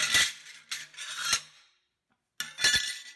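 Steel practice weld plates clinking, clacking and scraping as they are handled and shuffled on a metal table, with a few sharp clacks. The sound drops out briefly just past halfway.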